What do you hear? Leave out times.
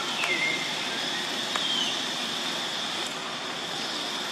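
Outdoor natural ambience: a steady high-pitched drone runs throughout.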